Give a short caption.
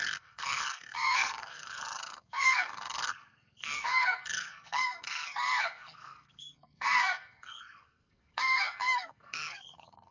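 A pair of demoiselle cranes calling back and forth: loud, honking calls repeated in rapid runs, with a few short gaps.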